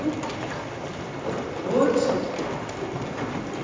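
Hoofbeats of several horses moving together on the sand footing of an indoor riding arena, a dense, irregular patter.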